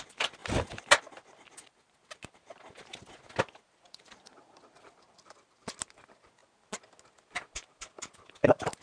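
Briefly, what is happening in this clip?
Nylon cable ties being fastened around power cords by hand: scattered quiet plastic clicks and taps.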